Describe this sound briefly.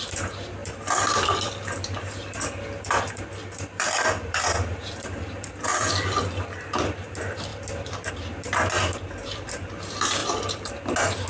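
Steel spoon stirring a grated cauliflower and spice filling in a stainless steel bowl, clinking and scraping against the metal in irregular strokes.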